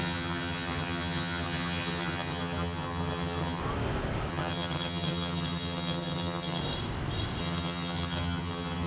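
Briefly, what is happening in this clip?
Steady city street traffic.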